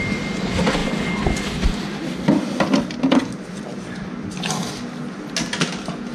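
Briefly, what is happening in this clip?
Scattered light clicks and taps, irregular and uneven in loudness: a pug's claws on a tile floor as it moves around a plastic treat dispenser.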